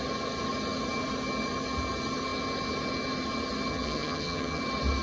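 Handheld Makita vacuum cleaner running steadily with a constant whine, its nozzle held at a leaking radiator valve to suck up the water as the nut is loosened. A soft low bump near the end.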